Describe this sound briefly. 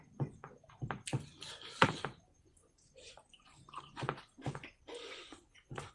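Close-miked wet eating sounds: fingers squishing and mixing rice on a plate while the mouth chews, in irregular wet clicks and smacks.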